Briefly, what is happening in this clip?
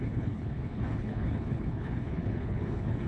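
Steady low rumble of a Shinkansen bullet train running, heard from inside the passenger car, with a faint thin high whine above it.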